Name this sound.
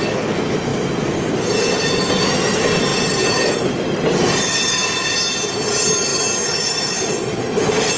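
freight train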